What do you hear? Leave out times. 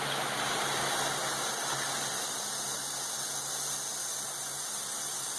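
Compressed air hissing steadily through an air chuck into a riding-mower tire's inner tube, inflating it to push the tire bead onto the rim.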